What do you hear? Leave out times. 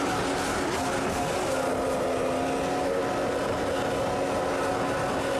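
Sea-Doo jet ski engine revving up as the craft accelerates.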